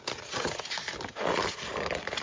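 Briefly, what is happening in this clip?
Paper pages of a picture book rustling and crinkling as the book is handled and its pages turned, with a few light clicks.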